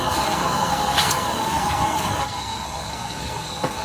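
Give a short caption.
Water running and splashing, with a steady machine hum under it.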